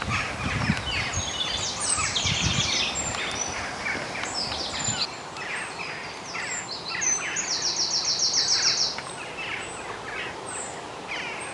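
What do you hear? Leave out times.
Birds singing and chirping around a pond, many short calls overlapping.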